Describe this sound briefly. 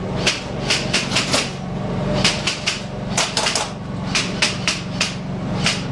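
Airsoft guns firing single shots during a close-quarters room-clearing push.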